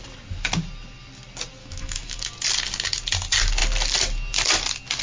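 Hands crinkling and tearing a foil trading-card pack wrapper and sliding cards against each other, a run of short rustling rips that are loudest about three and four and a half seconds in.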